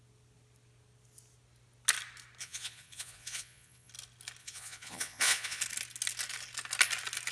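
Handling noise from clear plastic tackle boxes and lures. It is quiet at first over a faint low hum, then a sharp click comes about one and a half seconds in, followed by a run of irregular clicks, rattles and rustling as the boxes are moved and handled.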